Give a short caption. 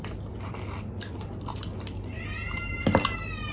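Close-up eating sounds of rice and curry eaten by hand: wet chewing and small clicks of fingers against steel plates.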